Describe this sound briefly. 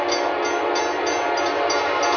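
Diesel locomotive's multi-chime air horn sounding a series of long blasts and a short one for a grade crossing, while the crossing bell dings rapidly.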